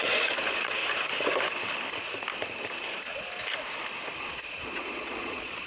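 A rapid series of short, high chirps from a small animal, about two and a half a second, that stops about four and a half seconds in. Under them runs a steady high-pitched hum.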